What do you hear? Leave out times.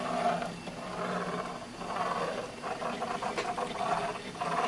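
Homemade pen-plotter drawing machine running: its drive motors hum and whine in steady pitched tones that swell and fade in short spurts as the pen arm moves, fast on straight lines and slow on curves.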